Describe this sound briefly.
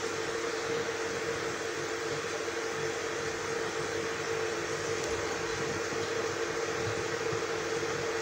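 Saltwater aquarium equipment running: a steady hiss with a constant hum, from the tank's pump and air bubbling.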